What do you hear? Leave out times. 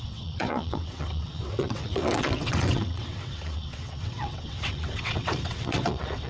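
Scattered knocks and scuffs from gloved hands handling tools and a cloth against a golf cart's plastic body and floor mat.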